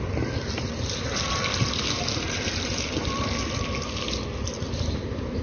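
Liquid squirted from a plastic squeeze bottle into an open wound on an animal's skin, a soft steady hiss that stops about four and a half seconds in.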